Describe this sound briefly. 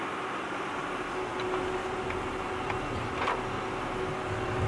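Tractor engine running steadily while digging, with occasional sharp knocks.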